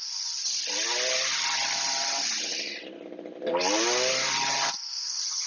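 Echo SRM string trimmer's two-stroke engine, fitted with a tuned HiPA replacement carburetor, revved to full throttle twice with a high-pitched whine. It drops back to a quieter idle for a moment between the blasts without dying.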